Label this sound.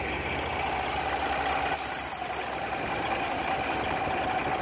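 truck engine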